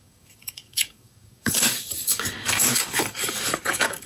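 Two faint clicks, then from about a second and a half in a scratchy crackling of a paper sticker sheet being cut with a craft knife and handled.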